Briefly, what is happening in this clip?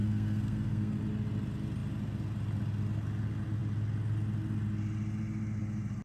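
Stand-on lawn mower engine running steadily while mowing.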